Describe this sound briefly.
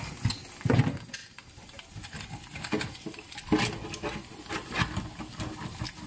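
Live crabs being handled in a pot with a little water.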